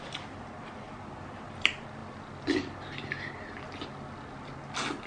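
Close-miked mouth sounds of eating a sauce-covered mussel from its shell: a handful of short, sharp, wet lip smacks and clicks, separated by quiet stretches.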